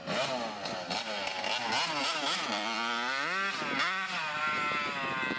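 125cc motocross bike engine, its pitch rising and falling repeatedly as the rider works the throttle, with two quick revs about three and a half seconds in.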